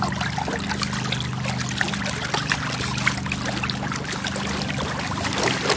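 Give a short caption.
Water splashing and trickling as a puppy paddles through a swimming pool close to the microphone, a dense, continuous crackle of small splashes.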